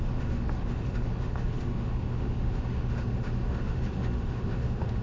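Hand writing on a paper handout: scattered short scratches of the pen tip as the words are written out, over a steady low hum.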